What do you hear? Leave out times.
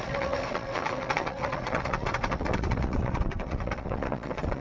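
Wooden roller coaster train climbing its chain lift hill: the lift chain and anti-rollback ratchet clacking rapidly and steadily.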